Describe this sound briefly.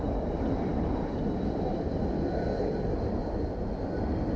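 The Boeing 727-200F's three Pratt & Whitney JT8D turbofans running steadily at low power, a deep rumble with a thin high whine that slowly creeps up in pitch. Heavy wind buffets the microphone throughout.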